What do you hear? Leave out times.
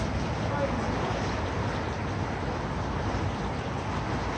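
Steady city street traffic noise.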